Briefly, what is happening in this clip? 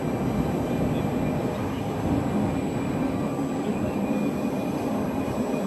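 Steady low rumble of trains under a large station's train shed, growing slowly louder.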